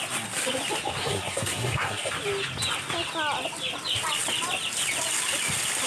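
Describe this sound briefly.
Chickens clucking, with many short high chirps running through it.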